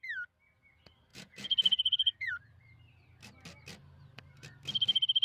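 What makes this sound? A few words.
bird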